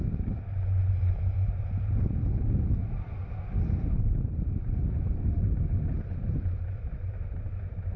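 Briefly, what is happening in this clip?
Wind buffeting the microphone.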